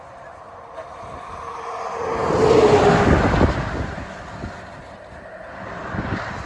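A heavy truck carrying an excavator passes close by on the road. Its noise swells to a loud peak about two and a half seconds in, with a whine that drops slightly in pitch as it goes by, then fades. Underneath is the steady rolling of empty freight wagons crossing a rail bridge, and a second, smaller road-vehicle swell comes near the end.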